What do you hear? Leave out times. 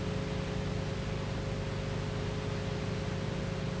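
Steady hiss with a low hum beneath it and a couple of faint steady tones: the background noise of an old analogue recording, with no strikes, footfalls or other events standing out.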